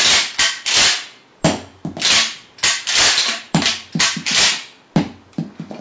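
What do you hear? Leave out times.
Mossberg 500 pump-action shotgun being worked by hand: sharp metallic clacks of the fore-end racking the action back and forth, in quick clusters separated by short pauses.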